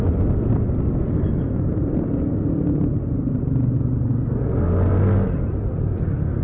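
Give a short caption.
Yamaha Aerox 155 scooter's single-cylinder engine running through city traffic, its revs rising and falling as it pulls away and eases off.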